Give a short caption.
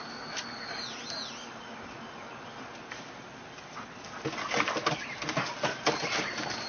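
Borzois play-fighting.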